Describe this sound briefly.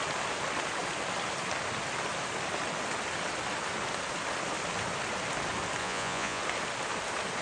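Steady rain falling, an even hiss.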